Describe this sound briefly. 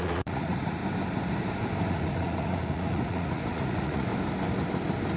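Kubota DC70 combine harvester's diesel engine running steadily as the machine harvests rice, a constant low drone with a hum.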